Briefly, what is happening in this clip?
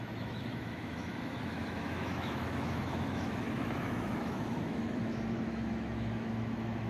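Single-engine propeller light aircraft droning overhead, over a steady background rumble.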